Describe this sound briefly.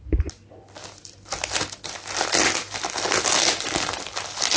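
Plastic poly mailer bag crinkling as it is gripped, handled and pulled open by hand.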